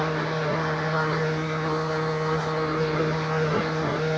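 A motor running steadily at constant speed, giving an even, unchanging hum.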